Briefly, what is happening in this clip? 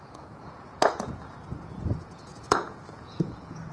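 Croquet mallet striking a ball.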